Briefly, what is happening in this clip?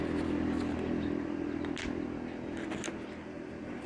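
Passing motor traffic.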